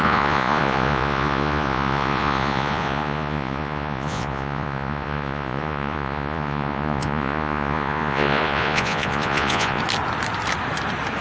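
Norfolk Southern freight train's boxcars rolling past: a steady rumble of wheels on rail, joined from about eight and a half seconds in by a flurry of sharp clicks.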